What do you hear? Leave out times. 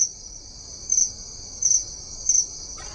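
A steady high-pitched insect chorus, like crickets.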